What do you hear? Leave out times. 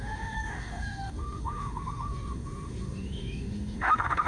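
Zebra dove (perkutut) calling.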